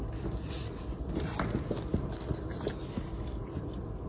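Plastic plant pots and potting soil being handled during repotting of geraniums: scattered light taps, scrapes and rustles as soil is tipped out of a pot and a plant is eased from its pot.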